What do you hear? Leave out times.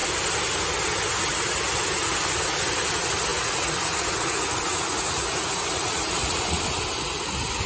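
Canal water jetting through the gaps in a wooden lock gate and splashing into the lock chamber below: a steady rushing of water.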